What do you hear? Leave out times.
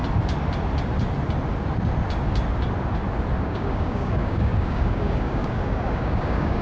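Steady city road traffic noise.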